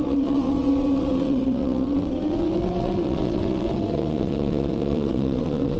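Sportbike engines running at speed on a group ride, the engine pitch dipping, then climbing for a couple of seconds and falling off near the end as the throttle is eased.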